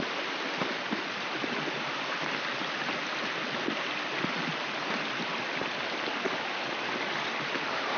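Steady rush of a mountain stream, with a scattering of irregular footsteps on the trail.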